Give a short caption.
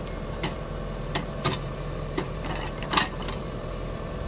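John Deere 6300 tractor's four-cylinder diesel engine running steadily to power a rear-mounted backhoe.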